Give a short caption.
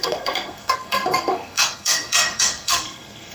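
Metal spoon clanking and scraping against steel cookware.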